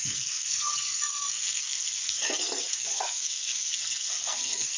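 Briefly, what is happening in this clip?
Zucchini pieces sizzling in hot oil in a frying pan with a steady hiss. Now and then a spatula stirs them, scraping and knocking against the pan.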